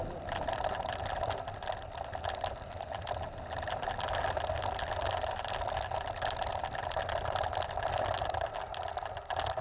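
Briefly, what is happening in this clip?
Trek Top Fuel 9.8 full-suspension mountain bike riding downhill on a loose gravel road: steady tyre noise and rattling, with wind on the microphone.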